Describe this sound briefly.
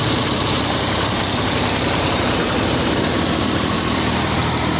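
Vintage Massey Ferguson tractors' diesel engines running as the tractors drive past one after another, a steady low engine drone throughout.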